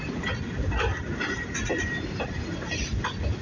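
CN freight train rolling past, railcar wheels clattering over the rails with a steady low rumble and a thin wheel squeal now and then.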